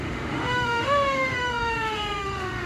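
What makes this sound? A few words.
siren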